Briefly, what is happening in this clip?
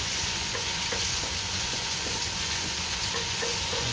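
Couscous and vegetables sizzling in a hot frying pan as they are turned over, with a steady hiss and small scattered clicks and scrapes.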